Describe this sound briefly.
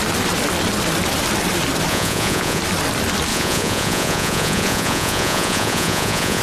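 Gentle rain falling steadily: an even hiss of many fine drops pattering on a surface, without a break.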